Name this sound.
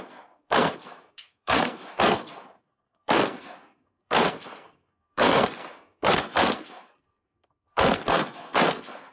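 pistol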